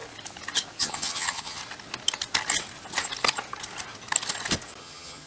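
Light, irregular clicks and taps of small metal tools against a circuit board while a resistor is desoldered from a TV power-supply board.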